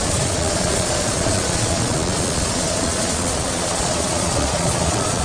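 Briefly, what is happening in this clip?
Automatic car wash running: a steady hiss of water spray from the wash gantry, with a faint wavering hum from the machinery.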